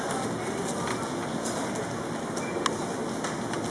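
Steady low rumbling background noise of a supermarket aisle, with a few faint clicks.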